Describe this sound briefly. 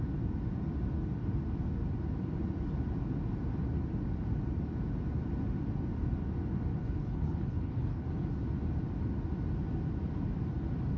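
Steady cabin noise of a Boeing 737-800 on final approach, with landing gear down and flaps at 30: airflow and the CFM56 engines give a deep, even noise with a few faint steady whining tones above it.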